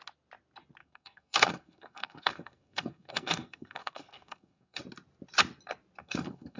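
Steel action parts of a SIG AK-53 rifle clicking and clacking as the cocking piece assembly is worked back and forth in the receiver: a string of sharp clicks and knocks in irregular clusters, the loudest about one and a half seconds in and again near the end. The assembly is binding and won't come out, which is put down to the charging handle catching on the bolt.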